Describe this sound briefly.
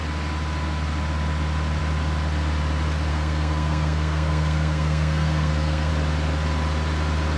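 Branson 4520 tractor's diesel engine running steadily as it pulls a box blade over dirt.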